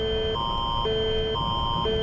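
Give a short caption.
Canadian Alert Ready attention signal coming over a truck's cab radio.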